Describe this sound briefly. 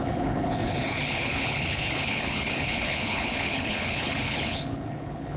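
Hankook PROTEC-9NC CNC lathe making a roughing cut on a stainless steel roll, the cutting insert working under flowing coolant: steady machining noise with several high steady tones.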